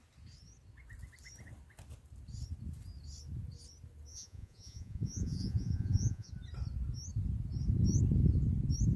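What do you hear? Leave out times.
Bulbul nestlings begging.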